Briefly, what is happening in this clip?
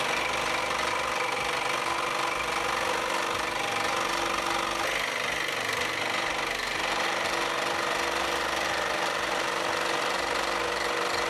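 SIP 16-inch parallel-arm scroll saw running steadily, its 90-watt motor driving the blade up and down as it cuts through a thick block of wood.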